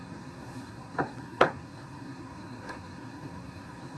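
Two short, sharp clicks about half a second apart, from a skiving knife and leather being handled on a workbench block, over a low steady room hum.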